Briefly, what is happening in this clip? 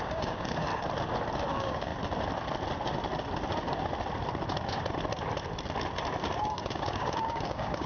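Many paintball markers popping in rapid, overlapping shots, over a constant din of players' shouting voices.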